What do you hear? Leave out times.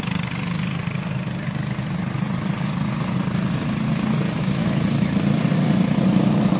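Several racing kart engines running at speed together as the karts race on a dirt oval.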